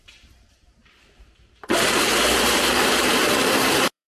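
A Ninja countertop blender starts about two seconds in and runs loudly and steadily for about two seconds, blending dog food and water into puppy mush, then stops suddenly.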